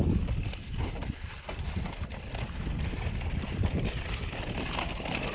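Mountain bike riding down a rough dirt and rock trail: tyres rolling over dirt and stones while the bike rattles and clatters over bumps in a quick run of knocks, with wind rumble on the camera microphone.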